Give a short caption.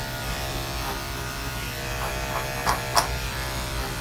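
Corded electric dog clippers with a #7 blade running with a steady buzz while shaving matted coat on the dog's head and ear.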